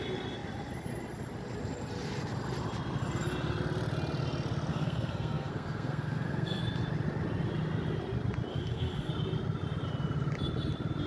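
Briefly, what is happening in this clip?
Road traffic heard from a moving motorbike: wind and engine noise.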